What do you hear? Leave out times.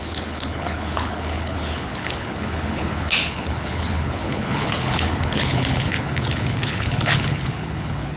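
Thin plastic packaging crinkling and rustling in the hands, with scattered sharp clicks and crackles as a clear zip pouch holding a wristwatch is handled and opened.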